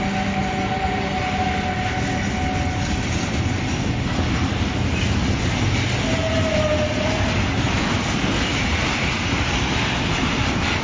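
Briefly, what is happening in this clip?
A freight train running past close by.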